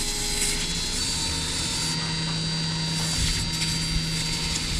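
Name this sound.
wood lathe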